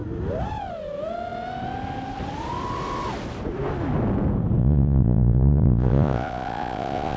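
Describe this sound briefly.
A racing quadcopter's Lumenier Popo 2206 2450 kV brushless motors and propellers whine, heard from the craft itself, the pitch rising and falling as the throttle changes.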